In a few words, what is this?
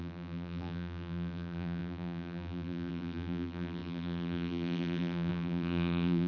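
motor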